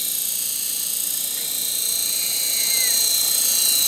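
ESky Belt CP v2 RC helicopter's electric motor and rotors running in flight: a steady high whine that wavers slightly in pitch, growing louder about three seconds in as the helicopter comes closer.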